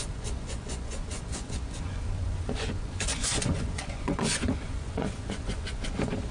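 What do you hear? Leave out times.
Paintbrush dry-brushing lightly over a textured diorama piece: quick, faint, scratchy strokes one after another.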